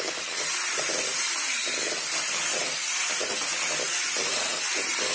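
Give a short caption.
Electric hand mixer running with its twin beaters in a stainless steel bowl, beating flour into cake batter.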